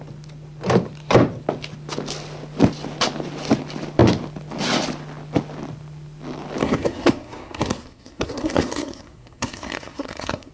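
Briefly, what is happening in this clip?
Foley sounds performed by hand: a few sparse shoe footsteps.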